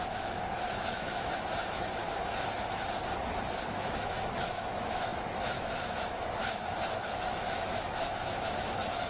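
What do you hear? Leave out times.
Class 319 electric multiple unit at speed, heard from inside the carriage: its traction motors whine with a steady two-note tone over the rumble of the wheels, with a light clatter of wheels over rail joints.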